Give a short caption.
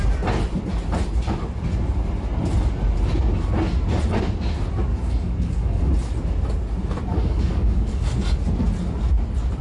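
Train running, heard from inside a passenger coach.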